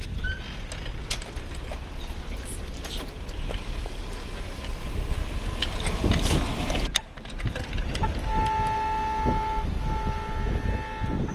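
Steady low rumble of street traffic, with a vehicle horn honking twice near the end, each blast a little over a second long.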